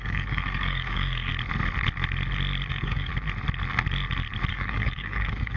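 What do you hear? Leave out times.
ATV engine running steadily at trail speed, loud and unbroken, with a heavy low rumble from riding over a rough dirt trail.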